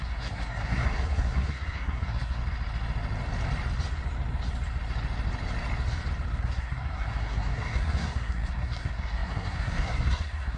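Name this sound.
truck engine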